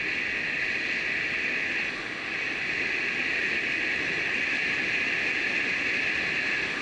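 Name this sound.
bicycle riding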